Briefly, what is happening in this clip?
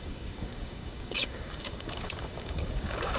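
Wind rumbling on the microphone.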